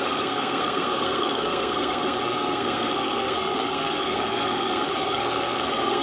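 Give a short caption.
1976 Mercury 1150 inline-six two-stroke outboard motor running steadily, with an even buzzing note that holds at one speed.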